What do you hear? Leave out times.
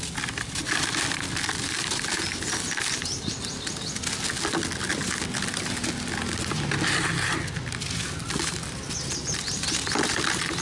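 Dry cement-and-sand lumps crumbling and crunching in bare hands, gritty powder falling into a bucket, with irregular crisp crackles throughout.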